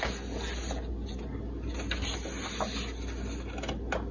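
A thick page of a coloring book being turned by hand, with a soft paper rustle in the first second, then a few faint light ticks of paper and fingers.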